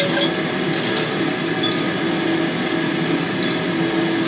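Coiled copper wire clinking lightly against a glass beaker a few times as it is dropped into acid, over a steady hum.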